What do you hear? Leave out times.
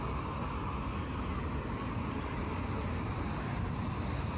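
Steady outdoor noise, an even rushing wash with a low rumble, tagged as traffic.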